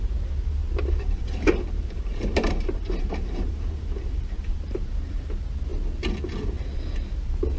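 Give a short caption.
Washer wire harness being handled and pushed into plastic wire guides by the control board: irregular light clicks, rustling and scraping of wires against plastic.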